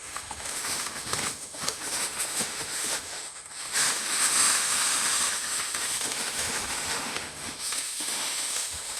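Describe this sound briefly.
Newspaper and tissue-paper wrapping crinkling and crumpling in irregular crackles as it is pulled off a packed plant.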